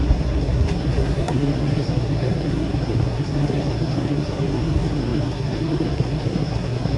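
Strong thunderstorm wind blowing steadily, a low rumbling rush with an even hiss above it, and a couple of faint ticks about half a second in.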